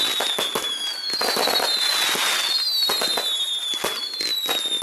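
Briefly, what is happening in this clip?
Whistling fireworks: a run of whistles falling in pitch, with crackles.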